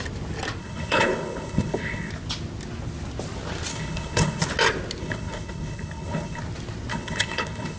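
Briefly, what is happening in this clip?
Irregular clicks and taps of needle-nose pliers and crimp terminals as control wires are pushed back onto an air-conditioner contactor's terminals, with wires rustling against the sheet-metal cabinet in between; a few of the clicks are sharp and loud.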